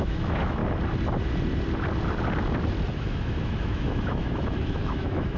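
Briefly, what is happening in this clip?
Honda Super Cub C125's air-cooled 125 cc single-cylinder engine running while riding on the road, mixed with heavy wind rush over the camera microphone.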